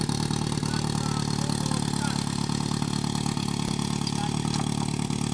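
Portable fire pump's petrol engine running steadily at an even speed while the hoses are coupled up.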